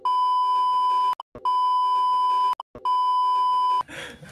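Censor bleep over speech: a steady high beep tone in three long beeps of about a second each, with short breaks between, then laughter near the end.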